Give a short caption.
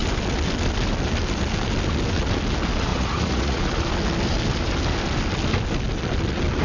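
A bob sliding at speed down an ice bobsleigh track: a loud, continuous rushing and rumbling of the sled on the ice, with wind against the sled-mounted camera.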